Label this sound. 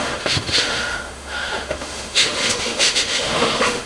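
spray foam can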